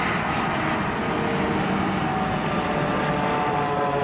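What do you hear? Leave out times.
Boeing 787 airliner flying by on landing approach with its ram air turbine deployed. The turbine's spinning blades give a propeller-like buzz over the jet noise, heard as several tones gliding slowly down in pitch.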